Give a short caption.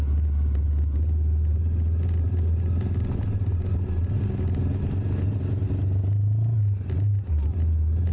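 Bajaj Dominar 400 single-cylinder motorcycle engine running under way, loud and steady, its note stepping up and down several times as the rider works the throttle and gears, with a low rumble of wind over the microphone.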